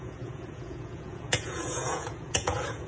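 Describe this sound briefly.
Metal ladle knocking and scraping against a wok while scooping adobo sauce.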